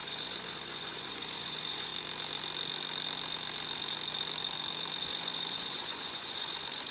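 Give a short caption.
Corded rotary hammer drill boring down through a 12-inch concrete dock pile with a long masonry bit, hammering steadily with a high whine.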